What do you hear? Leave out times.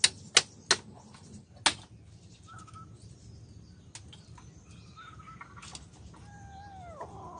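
A cat mewing.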